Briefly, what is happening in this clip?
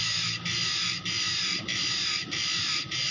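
Thin abrasive disc on a motor-driven grinder cutting new teeth into a steel handsaw blade.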